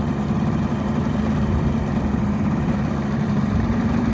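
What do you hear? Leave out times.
Desert Aircraft DA-200 four-cylinder boxer gasoline engine of a large RC aerobatic plane idling steadily on the ground, just after being started by flipping the propeller.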